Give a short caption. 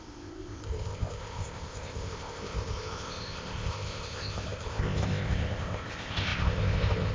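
Small Komatsu bulldozer's diesel engine working under heavy load as it pushes dirt up a mound.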